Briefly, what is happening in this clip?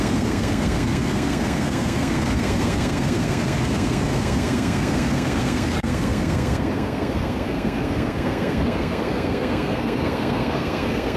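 Released floodwater rushing and churning out of the Sardar Sarovar Dam's open spillway gates in a steady, dense rush. The tone shifts abruptly a few times.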